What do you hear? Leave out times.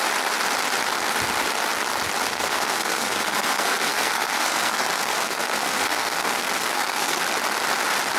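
Steady rain falling on a tarp overhead, heard from underneath: the lighter early rain ahead of the main storm.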